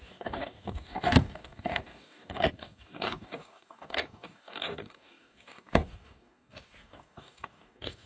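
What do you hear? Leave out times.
The plastic fog light grille trim of a Skoda Octavia III front bumper being pressed and snapped back into place by hand.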